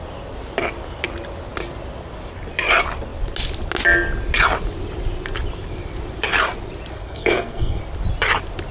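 Slotted metal spatula scraping and knocking against a cast iron wok as chicken karahi is stirred: a string of separate strokes, busiest a few seconds in.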